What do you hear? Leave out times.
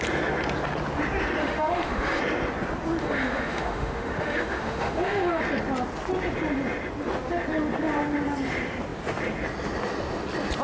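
Indistinct talk of several people in a group, softer than a close voice, with no single speaker clear.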